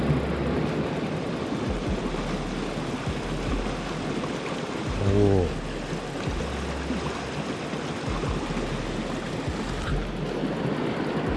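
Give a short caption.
Mountain stream rushing over boulders and small cascades: a steady noise of running water.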